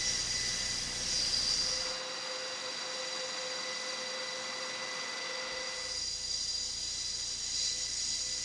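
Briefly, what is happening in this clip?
Airbus A400M Atlas turboprop engines running. First comes a low drone heard inside the cargo hold.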